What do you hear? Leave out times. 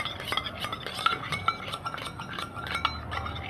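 A metal spoon stirring a thick paste of aloe vera gel, honey and turmeric in a metal bowl, a quick run of clinks and scrapes with the bowl ringing.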